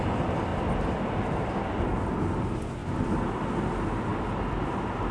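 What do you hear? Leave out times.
Steady road and tyre noise with engine hum, heard from inside a car's cabin while driving at highway speed through an expressway tunnel.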